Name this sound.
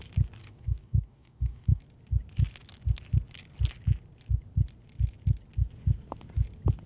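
heartbeat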